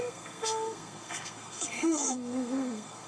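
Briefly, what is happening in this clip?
Baby babbling and cooing.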